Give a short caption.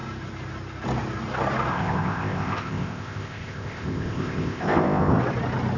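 Diesel engine of a mobile wood chipper running steadily.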